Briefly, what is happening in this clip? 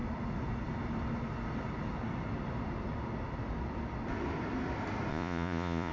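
Freight train passing, with a steady rumble of wheels on the rails and a few faint clicks.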